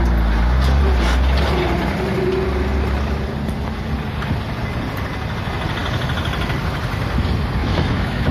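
Road traffic heard from inside a moving vehicle: its engine running with steady low rumble and road noise, while trucks and motorcycles pass close by.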